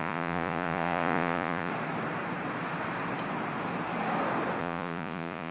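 Steady traffic noise: an even background rumble with a faint low hum and no distinct events.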